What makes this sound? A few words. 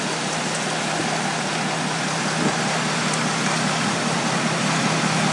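vehicle engine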